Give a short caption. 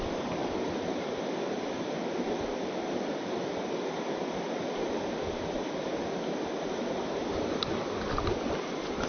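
A mountain stream rushing steadily over a rocky riffle.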